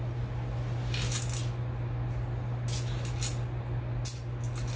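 Dried pinto beans rattling as they are poured from a measuring cup and dropped into a wire-mesh colander, in three short bursts, over a steady low hum.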